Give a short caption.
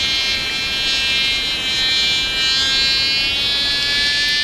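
Cox TD .049 single-cylinder two-stroke glow engine of a small radio-controlled model plane in flight, a high-pitched buzz.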